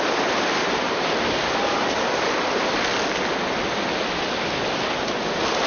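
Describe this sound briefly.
Steady rush of waves and surf at an inlet, with wind on the microphone.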